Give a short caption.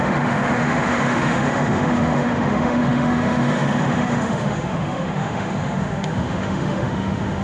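Vehicle engine noise at a fire scene.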